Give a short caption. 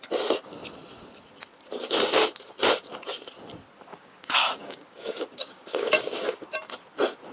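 Close-up eating sounds: creamy, sauce-coated instant noodles slurped and chewed in repeated bursts, with wooden chopsticks scraping and knocking against a metal bowl.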